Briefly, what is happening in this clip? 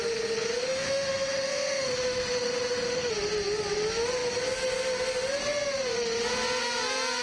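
FPV quadcopter's brushless motors and propellers whining, heard from its onboard camera, the pitch rising and falling with each throttle change.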